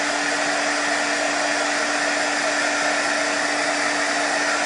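Handheld dryer blowing steadily over wet chalk paste on a silkscreen transfer, an even rush of air with a steady hum from its motor.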